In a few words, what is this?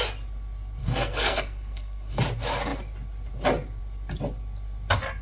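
food preparation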